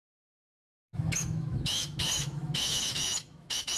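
Black francolin (kala teetar) calling: a run of five or six short, scratchy high notes that starts about a second in, over a low steady hum.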